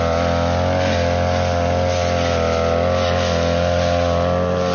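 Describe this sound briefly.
42cc backpack brush cutter engine running steadily at high revs, its pitch wavering slightly as the metal blade cuts through thick grass and weeds.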